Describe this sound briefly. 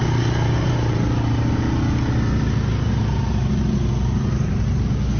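ATV engine running steadily under load as the quad drives through a muddy creek, with water churning around the wheels.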